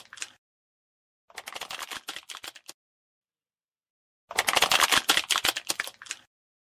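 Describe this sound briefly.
Objects being crushed under a car tyre.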